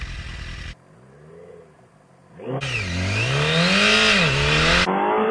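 Honda Fireblade sportbike's inline-four engine accelerating hard from a standstill: after a quieter stretch, the revs climb steeply about two and a half seconds in, drop at an upshift and climb again.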